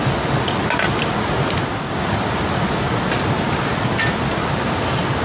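Metal clinks as a small cast iron skillet is handled and set down on a perforated stainless steel stove grate: a sharp clink with a short ring about half a second in, and a softer clink near the middle, over a steady background hiss.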